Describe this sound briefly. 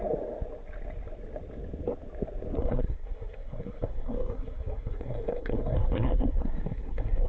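Water noise picked up by an underwater camera.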